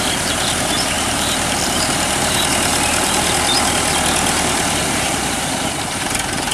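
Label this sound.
tractor engine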